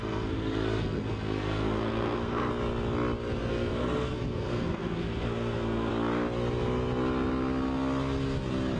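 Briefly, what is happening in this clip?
Dirt bike engine running under load while ridden, its revs climbing and dropping over and over.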